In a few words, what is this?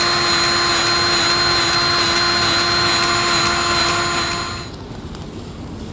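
grease gun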